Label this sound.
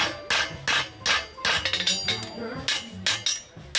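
hammer on anvil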